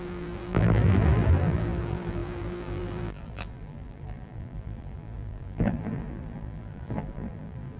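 Aerial fireworks shells bursting: one loud boom about half a second in with a rumble that rolls on for a couple of seconds, then two fainter pops later.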